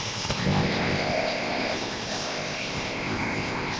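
Steady, loud machine noise, a continuous hiss with a few faint steady tones running through it.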